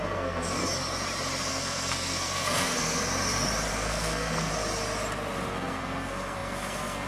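Volvo wheel loader's diesel engine running steadily under load as it raises its bucket to load a dump trailer, with a high whine over it that fades out about four and a half seconds in.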